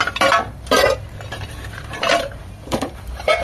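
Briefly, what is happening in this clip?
Pieces of broken fired clay knocking and clinking against each other as they are picked up and stacked by hand: sharp, irregular clinks, sometimes in quick clusters.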